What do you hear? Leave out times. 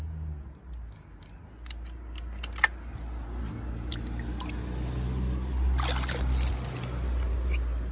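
Water splashing and dripping as wet toy cars are handled.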